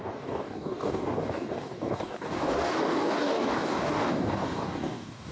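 Wind rushing over the microphone of a skier's camera during a downhill run, mixed with the scrape of skis on packed snow. The noise swells and fades, loudest from about two and a half to four and a half seconds in.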